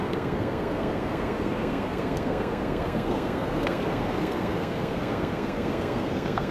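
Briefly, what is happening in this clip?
Mountain stream water rushing steadily.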